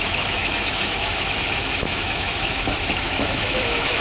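Chicken frying in a large aluminium pot over a gas flame: a steady low rumble with a sizzle on top. A wooden spoon knocks sharply against the pot about two seconds in, followed by a few lighter taps.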